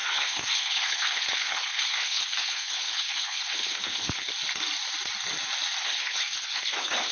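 Finely chopped onion sizzling steadily in hot oil with cumin seeds in a kadhai, being stirred with a spoon, with a few light knocks.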